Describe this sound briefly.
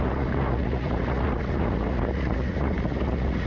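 Wind buffeting a helmet- or bike-mounted action camera's microphone while a mountain bike rides along a gravel road, with a steady rumble of tyres on gravel and a constant fine rattle of stones and bike parts.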